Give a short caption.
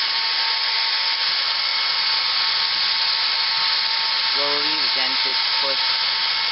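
Two handheld electric hair dryers running steadily, a loud whir with a constant motor whine. They are blowing warm air on a dented plastic bumper cover to soften it before the dent is pushed out.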